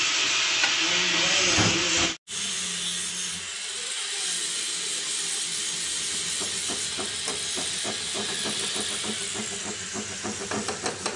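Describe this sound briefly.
Light metal clicks and taps of hand tools working on a sewing machine head.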